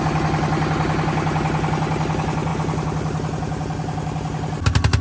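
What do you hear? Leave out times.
Single-cylinder stationary diesel engine running steadily, belt-driving an air compressor, with a rapid, even beat of firing thuds.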